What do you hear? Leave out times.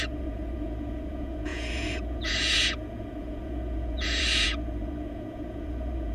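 Barn owl nestlings making their raspy hissing 'snore' calls, the food-begging call of young barn owls.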